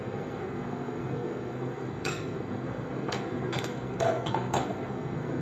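Dishes and cutlery clinking: a handful of light knocks and clinks in the second half, the loudest about four seconds in, over a steady low hum.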